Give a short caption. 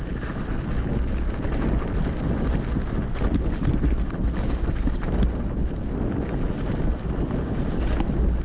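Gravel bike descending a rough dirt singletrack: tyres crunching over dirt and stones and the bike rattling, with heavy wind rumble on the microphone.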